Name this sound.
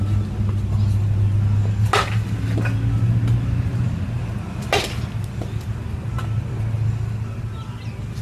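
baseball bat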